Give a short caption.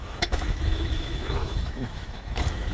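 Mountain bike tyres rolling and rumbling over a dirt jump trail, with a couple of sharp knocks from the bike along the way.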